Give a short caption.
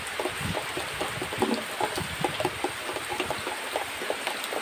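Cow being milked by hand: streams of milk squirting into a plastic bucket, a steady hissing patter.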